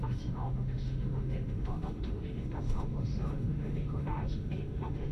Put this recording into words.
Before the flight in a plane (english company low cost) to go to London.